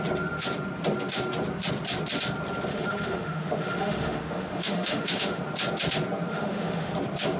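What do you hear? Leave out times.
Typewriter organ.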